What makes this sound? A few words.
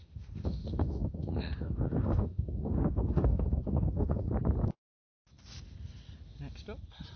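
handling noise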